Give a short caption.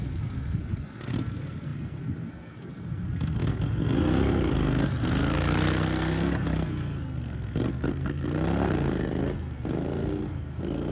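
Four-wheeler ATV engines revving, the pitch climbing and falling again and again as the throttle is blipped and held.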